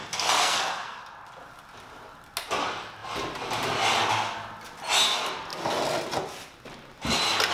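Folding wooden attic ladder being pulled down and unfolded: wooden knocks and thuds as the sections swing open, with scraping rasps between them. The sharpest knock comes right at the start, with others about two and a half and seven seconds in.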